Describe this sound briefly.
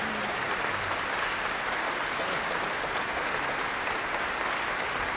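Concert-hall audience applauding.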